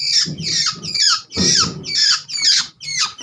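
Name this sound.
shrike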